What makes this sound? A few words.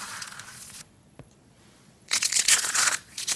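soap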